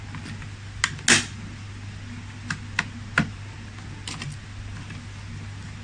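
Scattered sharp clicks and taps of a screwdriver and fingers on a small metal motor-controller enclosure as its screws are worked, about six in all, with the loudest, sharpest click about a second in.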